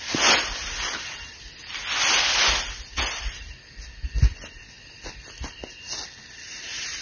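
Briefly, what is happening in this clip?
Dry straw rustling and crackling as it is gathered up and moved by hand.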